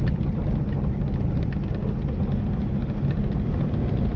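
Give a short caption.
Interior noise of a vehicle driving on a rough dirt road: a steady low rumble of engine and tyres on gravel, with occasional knocks from the bumpy surface.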